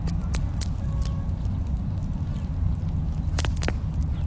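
Open wood campfire crackling, with irregular sharp pops from the burning logs, the loudest pair about three and a half seconds in, over a steady low rumble.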